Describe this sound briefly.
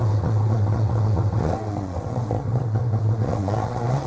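Polaris Patriot Boost snowmobile's turbocharged two-stroke engine running loud through an HPS aftermarket muffler, its pitch rising and falling as it revs.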